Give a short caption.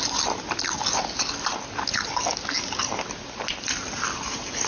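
Dried gamtae seaweed sheets crackling and crunching as they are torn and chewed, a dense, irregular run of sharp crackles.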